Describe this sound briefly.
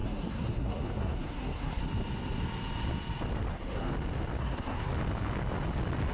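Electric RC truck at speed, heard from a camera riding on it: a steady, loud rush of tyre and drivetrain noise with wind on the microphone.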